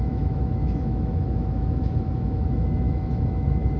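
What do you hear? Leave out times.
Airbus A319-100 cabin noise heard at a window seat over the wing: a steady low engine and airflow drone during the descent toward landing.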